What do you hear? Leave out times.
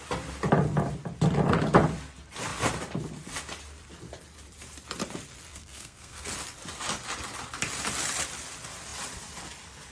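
Plastic film and bubble wrap crinkling and rustling as they are pulled off a hard-shell rooftop tent, with scattered knocks from handling.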